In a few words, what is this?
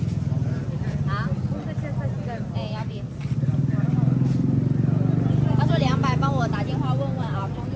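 speech and engine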